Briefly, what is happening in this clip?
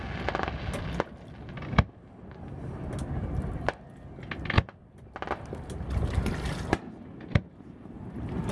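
Aerial fireworks display: a steady run of sharp bangs from bursting shells.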